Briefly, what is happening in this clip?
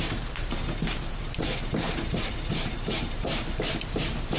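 Crumpled saran wrap loaded with paint dabbed repeatedly onto a painting board.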